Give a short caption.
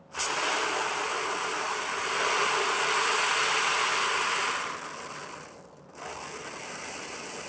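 Oxy-acetylene brazing torch.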